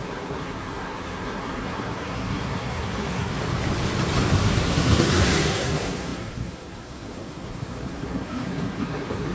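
Ocean waves washing ashore: a wave builds and breaks about halfway through, its hiss rising to the loudest point, then falls away to the steady wash of surf.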